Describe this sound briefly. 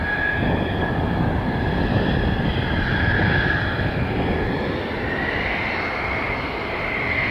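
Mitsubishi F-2 fighter's F110 turbofan running at taxi power: a steady high whine over a rumble.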